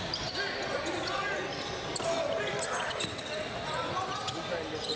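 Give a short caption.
Basketball game in a large gym: the ball bouncing on the hardwood floor and players and spectators calling out, all echoing in the hall.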